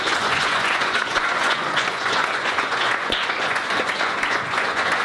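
An audience applauding steadily, many hands clapping together.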